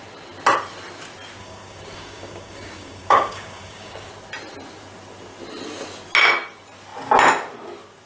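Wooden spoon knocking against a glass dish and a serving platter as cooked meat pieces are spooned out: four sharp knocks, irregularly spaced a second or more apart, with a fainter one between them.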